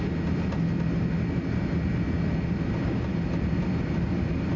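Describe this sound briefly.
Boeing 787-9 cabin noise while taxiing: a steady low hum of the jet engines and cabin air, with faint steady high-pitched whines above it. It stays even throughout.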